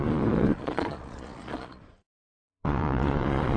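A bunch of keys jangling in a van's door lock while the door handle is worked, with a few sharp clicks. It fades out about one and a half seconds in, and after a short gap of silence steady road traffic noise starts suddenly.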